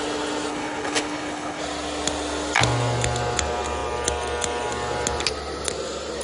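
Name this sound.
hair clipper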